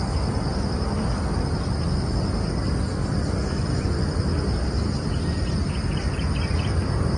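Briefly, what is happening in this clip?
Dawn insect chorus: a steady, high-pitched, continuous drone over a low background rumble.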